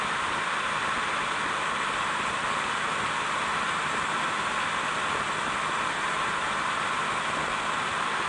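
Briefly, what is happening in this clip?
Series II 3800 V6 and Getrag 282 five-speed transaxle of a 1988 Pontiac Fiero, recorded from beneath the car: steady engine and drivetrain noise.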